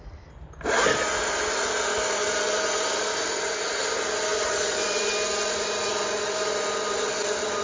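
Chainsaw starting about half a second in and running steadily as it cuts through the end of a wooden board at the top of a post.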